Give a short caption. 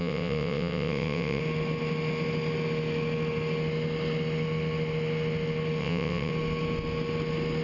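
1967 Chrysler 9.2 hp two-stroke outboard motor running steadily at speed.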